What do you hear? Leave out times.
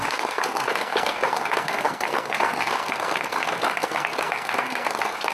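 Audience applauding: a dense, steady patter of many people clapping their hands.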